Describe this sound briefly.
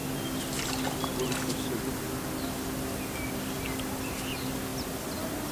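Near-quiet ambience.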